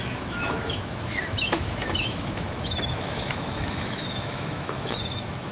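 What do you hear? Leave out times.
Birds chirping over a low, steady drone of heavy machinery such as a wheel loader's diesel engine.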